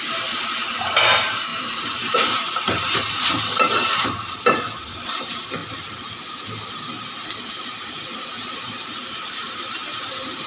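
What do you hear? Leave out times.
A bean and tomato curry sizzling steadily in an open steel pan.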